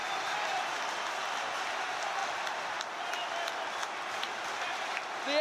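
Large stadium crowd cheering and applauding a home goal in one steady, unbroken wall of noise.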